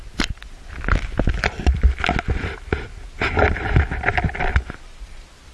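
An irregular run of about fifteen sharp knocks and bumps over a low rumble, stopping about four and a half seconds in.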